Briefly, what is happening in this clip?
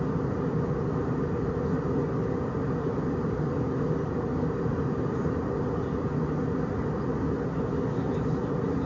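Steady cabin noise of an Airbus A319-100 on approach, heard inside the cabin: a low rumble of engines and airflow with a few steady hum tones, unchanging throughout.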